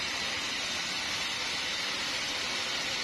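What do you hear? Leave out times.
Vertical band sawmill running and its blade sawing lengthwise through a large teak log: a steady, high, hissing machine noise that holds evenly throughout.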